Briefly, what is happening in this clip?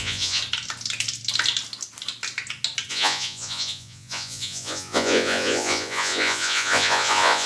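Tempering spices frying in hot oil in an aluminium kadai: a steady crackling sizzle of many small pops.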